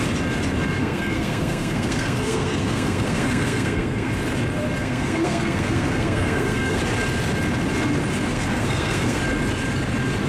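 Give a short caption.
CSX double-stack intermodal freight train rolling steadily through the crossing, its wheels clacking over the rail joints under a continuous rumble. Over it the crossing's mechanical signal bells keep up a steady ringing.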